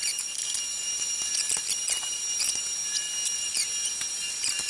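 Scattered clicks and knocks of a motorcycle's plastic tank-cover and side panels being unscrewed and lifted off by hand, over a steady high-pitched whine.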